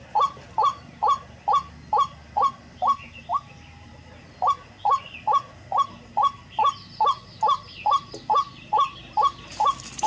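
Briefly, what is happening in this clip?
White-breasted waterhen calling.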